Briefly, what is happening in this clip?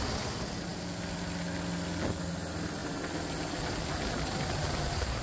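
LS-swapped jet boat's V8 engine running steadily under way, with a constant rush of wind and water noise over it.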